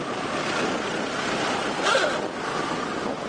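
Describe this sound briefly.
Vintage Ford cars running at low speed as they drive off in procession, under steady wind noise on the microphone.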